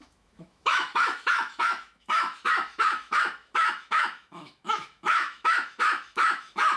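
Small keeshond barking rapidly at a hedgehog rolled into a ball, about four sharp barks a second after a brief pause near the start.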